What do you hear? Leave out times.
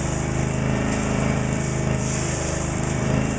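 Honda petrol engine of a log-rounding machine running steadily under load while its rotary cutter head mills a log in a rough cylindering pass.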